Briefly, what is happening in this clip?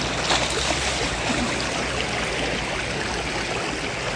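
Steady rushing of river water, with splashing from people swimming and wading in it.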